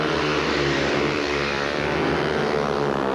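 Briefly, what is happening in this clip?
Several speedway motorcycles racing together, their 500 cc single-cylinder methanol-burning engines running hard as one dense, steady engine note made of several pitches that drift slowly.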